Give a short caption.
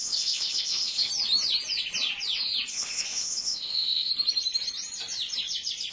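Domestic canary singing long phrases of rapid rolling trills.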